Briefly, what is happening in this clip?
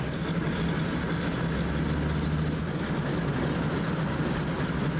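Bushmaster 2000 Trimotor's radial piston engines and propellers running steadily, heard from inside the cabin.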